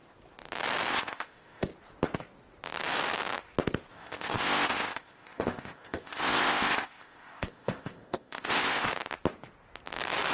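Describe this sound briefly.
Fireworks going off.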